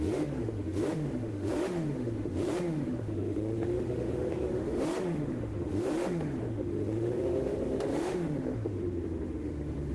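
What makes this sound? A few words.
motorcycle engine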